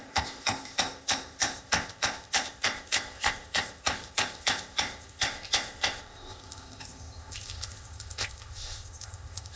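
Hammer tapping on metal parts of a slurry tanker vacuum pump being dismantled, about three even strikes a second, that stop about six seconds in. A steady low hum runs underneath.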